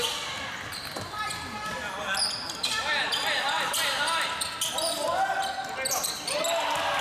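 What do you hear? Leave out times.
A basketball being bounced on a hardwood gym floor, with repeated sharp impacts, amid players' and spectators' voices, echoing in a large sports hall.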